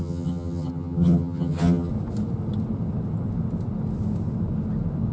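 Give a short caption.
Road and engine noise inside a moving car's cabin, a steady low rumble.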